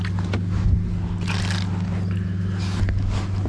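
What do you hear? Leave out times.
A small bass is lifted out of the water on the line and unhooked in a kayak.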